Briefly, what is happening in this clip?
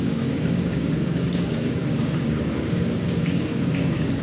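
Steady rain with scattered drips and ticks, over a low, steady hum.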